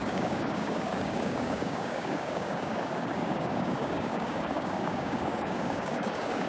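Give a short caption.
Muddy flash-flood runoff after heavy rain, rushing over a road and down a channel: a loud, steady rush of churning water.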